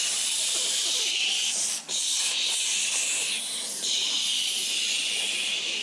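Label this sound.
hiss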